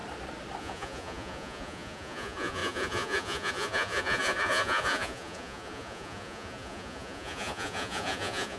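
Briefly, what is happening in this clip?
Hand saw cutting wood in five runs of quick back-and-forth strokes with short pauses between them.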